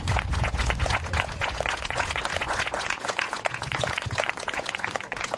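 Audience applauding: dense clapping that gradually thins out toward the end.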